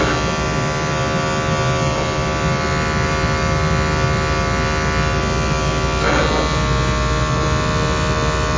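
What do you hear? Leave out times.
Electric dog clippers running with a steady buzz while clipping the coat short, with a few brief louder moments as the blade works over the body.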